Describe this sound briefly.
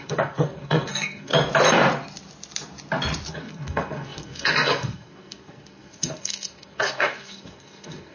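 Hands peeling the dry papery skin off garlic cloves on a plastic cutting board.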